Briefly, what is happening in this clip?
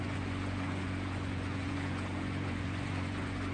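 Boat outboard motor running steadily at an even speed, a constant low hum under a steady rushing hiss of water and wind.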